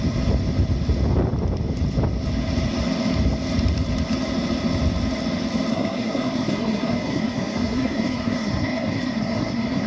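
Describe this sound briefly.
Ride-on miniature railway locomotive, a model Western diesel, running steadily along the track, heard from on board: a constant mechanical hum of its drive with several steady tones.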